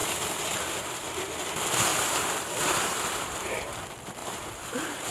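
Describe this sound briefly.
Masses of plastic ping pong balls rattling and rustling as two Italian greyhound puppies wade and tussle through them, a steady clattering hiss with small rises and a few sharper clicks.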